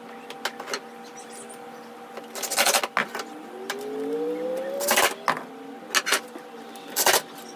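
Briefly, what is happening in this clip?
Ryobi cordless impact driver driving screws into an MDF jig base in four short bursts.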